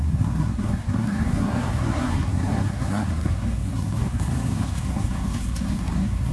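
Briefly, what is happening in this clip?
Can-Am ATV engines revving up and down as the quads crawl over rocks and claw up a dirt bank, with stones and tyres clattering and knocking.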